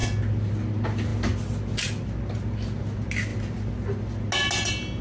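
Kitchen clinks and knocks of dishes and utensils as two eggs are added to drained pasta: a few sharp separate clicks, then a cluster of louder ringing clinks about four and a half seconds in.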